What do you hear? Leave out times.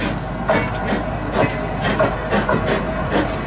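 Replica of Stephenson's Rocket steam locomotive running slowly past, with a repeated clatter of knocks and clicks from the engine and its wheels on the track.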